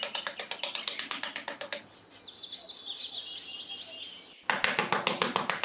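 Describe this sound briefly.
Birds chirping and singing. A fast run of clicking, whistled notes comes first.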